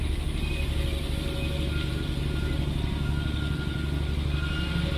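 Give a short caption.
Darjeeling Himalayan Railway toy train's diesel locomotive running past with a steady low engine drone and the rattle of its wheels on the narrow-gauge rails.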